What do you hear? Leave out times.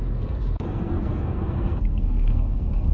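Steady rumble of road and engine noise heard from inside a car moving at highway speed.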